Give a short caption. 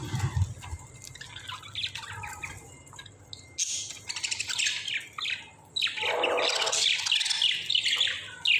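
A flock of budgerigars chirping and chattering, many birds at once.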